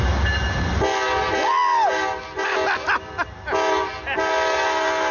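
Train horn, a multi-tone air horn, sounding a series of blasts of varying length with short gaps, starting about half a second in after a low engine rumble. A sliding tone rises and falls over the first blast.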